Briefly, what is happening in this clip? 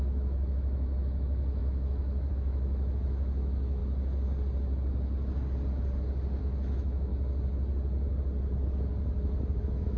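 Staten Island Ferry under way.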